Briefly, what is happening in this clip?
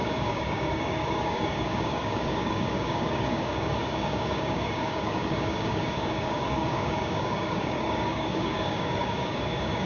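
Suction table's vacuum motor running steadily with a constant whine, pulling wet paper pulp down into the leaf-cast areas of a comic book's wrap.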